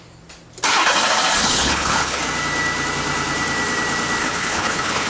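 V6 car engine being started again after stalling during a vacuum-leak test: it cranks about half a second in, catches and runs steadily. A thin, steady whistle sits over the running engine from about halfway through.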